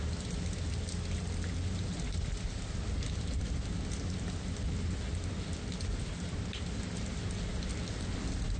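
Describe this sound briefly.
Steady rain falling, with many sharp drops ticking close by throughout, over a faint low rumble and a thin steady hum.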